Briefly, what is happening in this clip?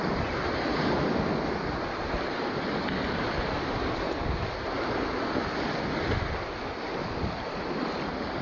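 Whitewater rapids rushing and churning around a kayak in a steady wash of noise, with wind on the microphone adding an uneven low rumble.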